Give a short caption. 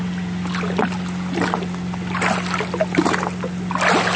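Water slapping and sloshing against a boat's hull over a steady low engine hum.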